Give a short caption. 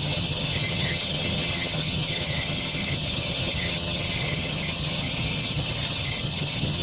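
John Deere tractor with a boom mower cutting roadside brush.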